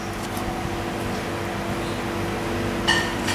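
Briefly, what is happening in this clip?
A frying pan clattering and knocking against a plastic cutting board and steel counter as a tarte Tatin is turned out and the pan lifted off.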